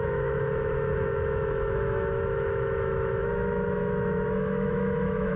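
Brushless motors of an FPV quadcopter (Emax Eco 2207 1900kv on a 4S lipo, Ethix S4 props) running at near-constant throttle: a loud, steady-pitched whine over a low rumble, picked up by the GoPro mounted on the frame.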